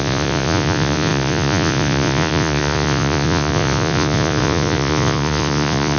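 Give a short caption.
Engines of two supercharged drag cars running, a steady drone that holds at one pitch without rising or cutting off.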